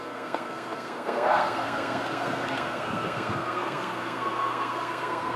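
Manual turret milling machine spindle running while a chamfer cutter is fed into a drilled hole in a 6061 aluminum block. About a second in, as the cutter bites, a tone rises sharply in pitch, then holds and slowly drops.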